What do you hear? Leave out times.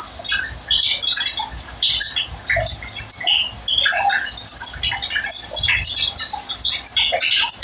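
Close, irregular scratching, rustling and small clicks of fingers twisting stripped wire ends and fitting them to the terminals of a water-pump pressure switch.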